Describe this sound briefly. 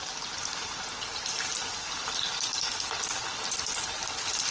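Balls of bread vadai dough deep-frying in hot oil in a kadai.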